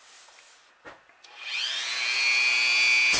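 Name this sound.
rotary tool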